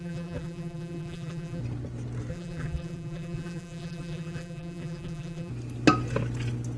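Silicone spatula folding boiled potato cubes into a mayonnaise dressing in a stainless steel bowl: faint stirring and scraping over a steady low hum, with one sharp knock about five and a half seconds in.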